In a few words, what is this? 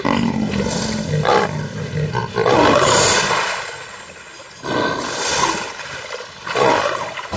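lion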